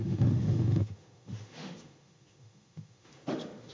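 A door being worked open and shut: a loud rumbling clatter for about the first second, a few softer knocks, then a sharp thud near the end.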